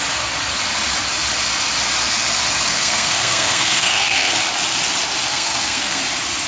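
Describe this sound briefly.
Postwar Lionel O scale steam locomotive and freight cars running on three-rail track, with a steady whirring rumble of the motor and wheels.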